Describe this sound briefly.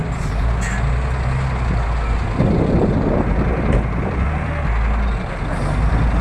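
SEM 660D wheel loader's diesel engine running under load as the machine works its bucket against a large boulder.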